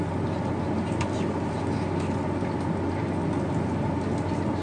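Steady low room hum with a few faint clicks of keyboard keys as text is typed.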